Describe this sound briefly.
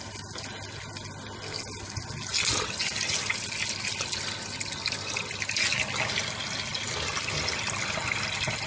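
Cold water running from a kitchen tap into a stainless steel pot of wool, with hands pressing the wet wool under.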